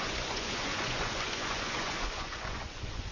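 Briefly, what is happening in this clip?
Steady rush of fast-flowing creek water, with splashing as a plastic gold pan is worked by hand in the shallows.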